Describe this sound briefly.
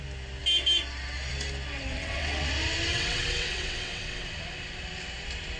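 Cat 279D compact track loader's diesel engine running as the machine drives off.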